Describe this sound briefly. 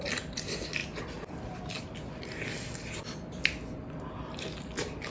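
Close-up mouth sounds of eating salted egg shrimp by hand: biting and chewing.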